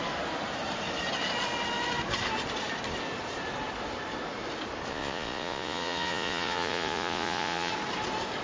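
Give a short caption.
Atomik Barbwire mini RC speed boat's electric motor whining as it runs across the water, its pitch wavering up and down with the throttle, over a steady rush of water noise.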